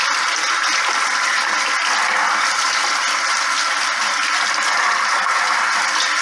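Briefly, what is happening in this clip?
Kitchen faucet running into a stainless steel sink as vegetables are rinsed and scrubbed by hand under the stream, with water splashing off the hands and produce.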